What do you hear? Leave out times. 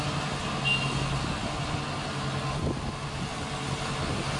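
ISEKI combine harvester's engine running steadily at working speed.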